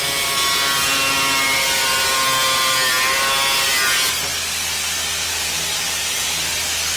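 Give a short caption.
Small angle grinder with a cutting disc trimming the edge of an aircraft engine cowling, its whine sliding up and down in pitch as the disc bites into the material.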